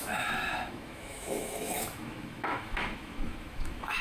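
A man breathing out hard in a few loud, noisy breaths, with the chili he is eating too spicy for him. Two sharp knocks, close together, come near the end as a ceramic mug is set down on a wooden table.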